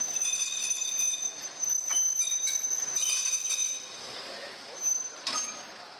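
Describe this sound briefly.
Street traffic with a heritage electric tram moving along street rails.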